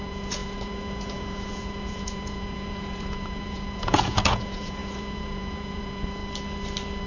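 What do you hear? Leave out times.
Steady electrical hum with a set of high whining tones.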